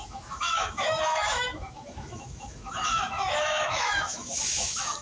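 Roosters crowing faintly: two crows about two seconds apart, with a short hiss near the end.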